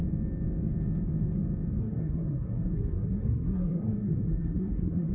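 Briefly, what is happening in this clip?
Airbus A330-200's jet engines running at high thrust on the takeoff roll, heard from inside the cabin as a loud, steady rumble with a few steady whining tones over it, together with the low roar of the wheels on the runway.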